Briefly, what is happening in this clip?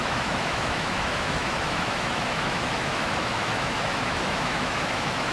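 Steady rushing of a small forest stream running over rocks.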